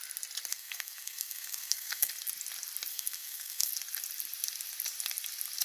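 Bacon strips frying in a pan: a steady sizzle with many small crackles and pops.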